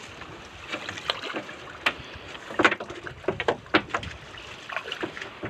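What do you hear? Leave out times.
Fishing net being hauled by hand into a small outrigger boat: a run of short knocks and taps as the wet net comes over the side and piles into the hull.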